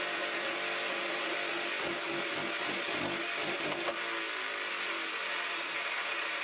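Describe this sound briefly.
Electric hover mower's motor and fan running at high speed.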